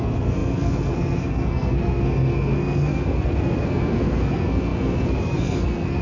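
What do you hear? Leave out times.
Kawasaki M8 electric multiple-unit train rolling slowly along the platform as it pulls in.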